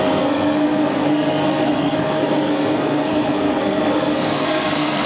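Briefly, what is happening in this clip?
Scharmann Heavycut 3.2 floor-type boring machine running.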